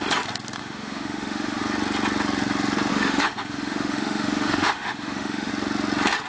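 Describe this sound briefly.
Small gasoline engine running steadily as it drives a log splitter. Sudden sharp knocks break in several times.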